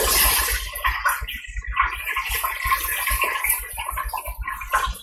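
Chicken pieces deep-frying in a lidded electric deep fryer: hot oil sizzling and crackling unevenly.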